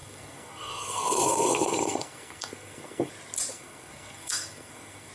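A man's long, breathy mouth sound as he drinks from a mug, followed by a few sharp clicks, two of them louder.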